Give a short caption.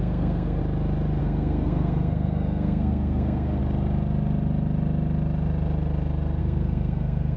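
Kohler diesel engine of a TowerLight VB-9 light tower running steadily, driving its generator under the load of the four lit metal-halide lamps.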